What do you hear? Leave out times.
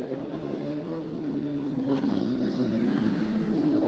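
Vehicle engine running while driving.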